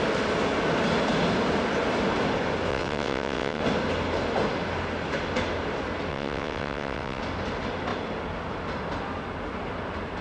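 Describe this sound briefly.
ED4M electric multiple unit pulling away and accelerating.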